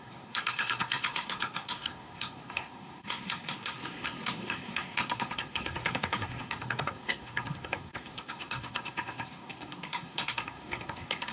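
Chef's knife chopping onion on a thick wooden slab cutting board: rapid runs of sharp knocks of the blade on the wood, with short pauses between runs, moving on to cilantro near the end.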